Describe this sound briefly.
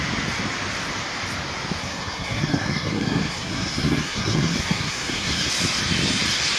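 Outdoor rushing noise with wind buffeting the microphone in irregular low gusts.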